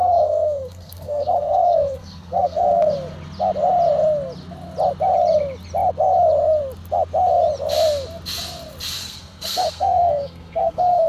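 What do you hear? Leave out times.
Spotted doves cooing: low coo notes, each falling in pitch, repeated in phrases of two or three.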